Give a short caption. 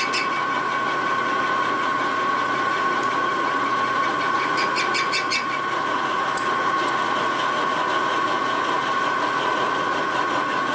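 Vertical milling machine spindle running with a steady high whine while an end mill cuts the inside wall of a welded aluminium Harley-Davidson Knucklehead crankcase, fed around on a rotary table.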